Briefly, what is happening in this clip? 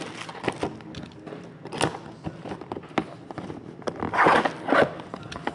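Plastic shrink-wrap crinkling and tearing as it is stripped off a trading card box, in several separate bursts, with the cardboard box and its mini-boxes being handled and set down.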